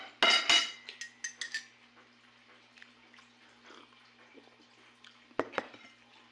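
A metal fork clinks against a glass plate several times in the first two seconds, with a short ring after the loudest clinks. Then comes a quiet stretch with a faint steady hum, and two more clinks of tableware near the end.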